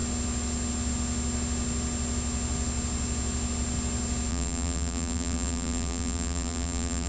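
Steady hiss with a constant electrical hum and faint high whine, and no other sound: the noise floor of a silent film's tape transfer.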